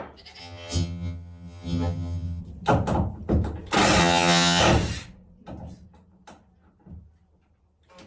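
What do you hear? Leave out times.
Goats bleating several times in a small room, mixed with short runs of a cordless drill backing screws out of a wire shelf's wall bracket.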